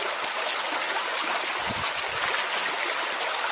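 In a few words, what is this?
creek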